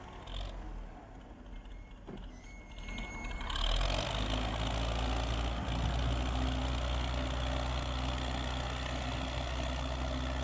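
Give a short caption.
Wheel loader's diesel engine running under load as it scoops and pushes snow.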